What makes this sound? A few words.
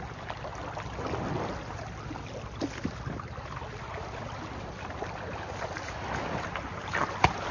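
sea waves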